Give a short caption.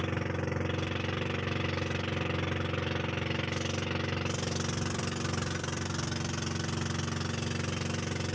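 A small wooden motorboat's engine running steadily under way.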